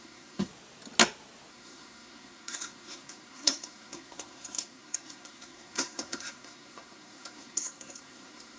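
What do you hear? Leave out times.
Clicks and light taps from a small metal-and-glass candle lantern being handled.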